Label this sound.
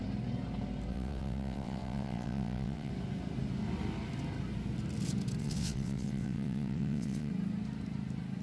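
motor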